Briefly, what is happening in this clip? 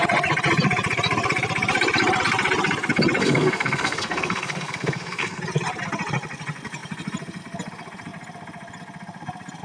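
Mahindra mini tractor's diesel engine running steadily as it pulls a tine cultivator through the soil.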